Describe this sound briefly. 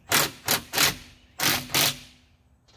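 Cordless power tool running lug nuts onto a car wheel in a series of short, loud bursts, with faint bird chirps before them.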